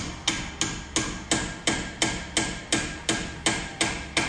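Hammer tapping steadily on the front brake caliper's metal hardware, about three strikes a second, each with a short metallic ring.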